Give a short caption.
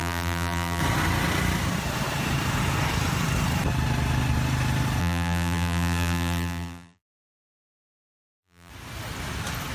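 Tuk-tuk's motorbike engine running steadily under a passenger riding through street traffic.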